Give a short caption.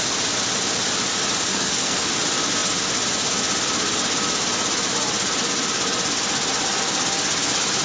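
Sunflower seed hulling line running: vibrating screens, shaken by their vibration motors, carrying a stream of seeds and hulls, a loud, steady machine noise.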